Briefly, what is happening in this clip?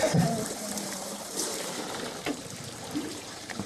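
Water trickling and splashing as an African elephant lets it run from its trunk back into the waterhole.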